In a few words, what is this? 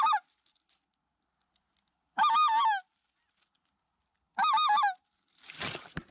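goose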